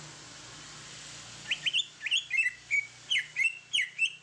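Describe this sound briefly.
Green leafbird (cucak ijo) calling.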